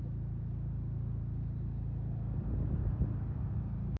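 Motor scooter's engine running steadily at low road speed, heard from the rider's seat with wind and road noise; the sound gets a little louder and rougher about three seconds in.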